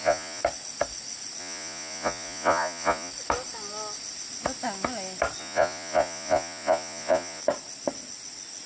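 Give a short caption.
Knife chopping food on a cutting board.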